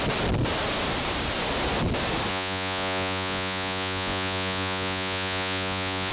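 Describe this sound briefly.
Loud, steady wind noise on the microphone of a motorcycle riding at highway speed: an even hiss that covers any engine note.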